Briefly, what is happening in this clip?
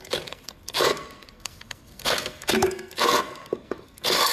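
Milwaukee FUEL cordless drill boring out factory holes through a car's frame rail, the bit cutting through the sheet steel. It runs in many short trigger bursts.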